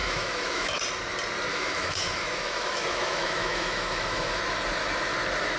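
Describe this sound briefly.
Electric hand mixer running steadily, its beaters working dough in a stainless steel bowl. Three sharp clinks of the beaters striking the bowl.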